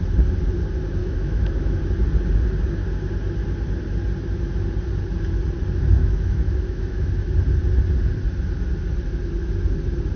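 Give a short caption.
Car engine and road noise heard from inside the cabin while driving.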